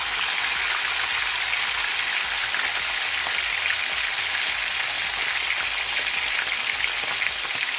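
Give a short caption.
Whole fish frying in hot vegetable oil in a skillet: a steady sizzle and crackle of the oil while the fish are turned over with a spatula and fork.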